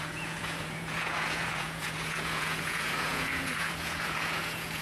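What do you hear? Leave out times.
Fire hose water jet spraying with a steady rushing hiss, with scattered voices calling and a constant low hum underneath.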